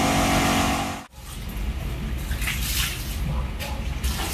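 A small electric motor hums steadily and cuts off abruptly about a second in, followed by a rushing noise of water being run into the concrete pot's inner mould, with a few light knocks.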